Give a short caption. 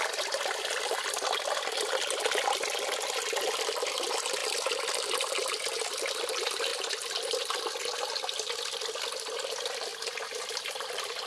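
Thin streams of water pouring from fountain spouts into a shallow pond, a steady splashing trickle.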